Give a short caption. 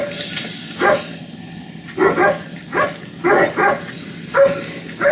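A dog barking repeatedly.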